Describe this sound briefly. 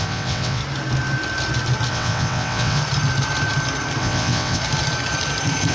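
Model electric locomotive, the ZSSK class 381 in miniature, running past with its passenger coaches, the wheels and motor making a steady running noise.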